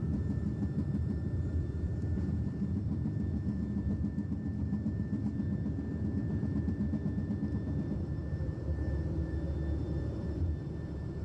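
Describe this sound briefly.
Jet airliner engines running, a steady loud rumble with a thin whine over it.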